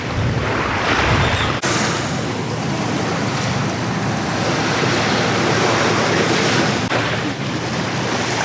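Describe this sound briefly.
Steady rushing of wind and small waves on the beach.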